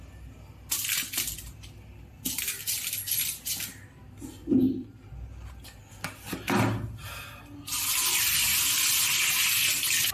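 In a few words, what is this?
water tap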